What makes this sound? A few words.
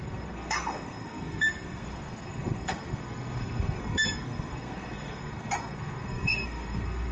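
parakeet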